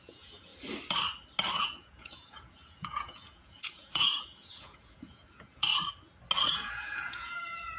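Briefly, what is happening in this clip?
Metal spoon clinking and scraping against plates in short, irregular clicks during a meal.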